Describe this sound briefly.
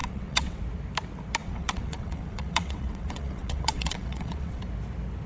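Handling noise of a phone camera being repositioned.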